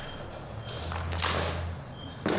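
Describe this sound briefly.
A few sharp knocks or thuds that trail off.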